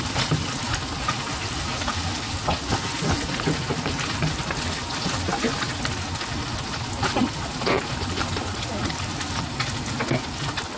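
Eggs sizzling in hot oil in a nonstick pan while a wooden spatula stirs and breaks them up, fried until crunchy, with scattered scrapes and taps of the spatula. One sharper tap comes near the end.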